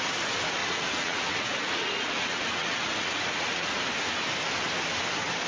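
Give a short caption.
Steady, even hiss of heavy rain, unbroken for the whole stretch.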